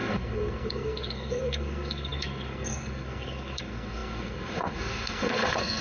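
Small birds chirping faintly, with a few sharp clicks. In the second half, footsteps crunch on loose stones and rubble.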